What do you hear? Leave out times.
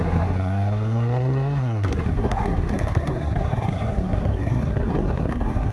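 Motorcycle engine running at low speed.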